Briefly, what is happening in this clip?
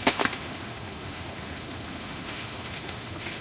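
Steady patter of melting ice and meltwater dripping and falling from ice-coated tree branches, with scattered sharper clicks and ticks as bits of ice drop onto the crusted snow.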